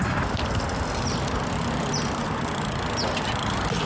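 A BMX bike rolling on pavement, a steady tyre hiss, with a light click about half a second in and a sharp clack near the end.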